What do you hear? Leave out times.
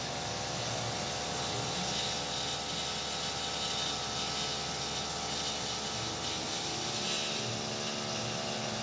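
Homemade CNC milling machine cutting a plate with a small end mill under flood coolant: the spindle and cut make a steady whine of several fixed tones over a constant hiss of cutting and spraying coolant.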